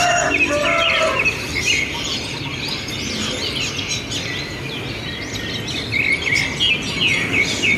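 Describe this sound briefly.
Many small birds chirping and calling continuously.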